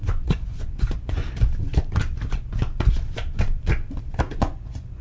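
A tarot deck being shuffled by hand: a quick, irregular run of card flicks and soft taps.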